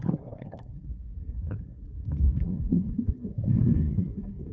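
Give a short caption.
Water sloshing and splashing close to the microphone as someone moves through a deep waterfall pool, in an irregular, uneven rush with a few sharp knocks.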